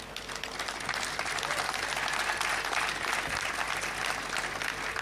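Audience applauding: scattered claps at first that thicken into steady applause, then thin out near the end.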